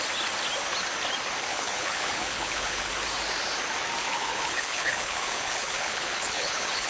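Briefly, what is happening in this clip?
Shallow stream babbling steadily as water ripples over a gravel bed and around a snag of debris, with a few faint, short high chirps above it.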